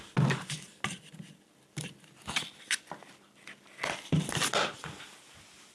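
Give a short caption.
Handling noise of a clip-on wireless microphone being fitted to the collar of a protective coverall: irregular sharp knocks and clicks, with rustling of the suit fabric against the mic.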